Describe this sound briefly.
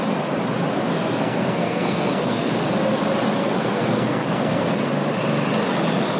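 Go-karts lapping a track: engines running steadily, with repeated high-pitched tyre squeals as they corner on the smooth concrete.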